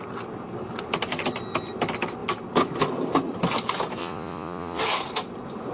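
Goods being handled at a shop counter: a run of light clicks and rustles, with a louder rustle about five seconds in.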